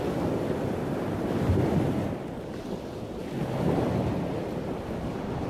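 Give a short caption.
Muffled underwater rumble and hiss of a scuba diver's breathing through a regulator.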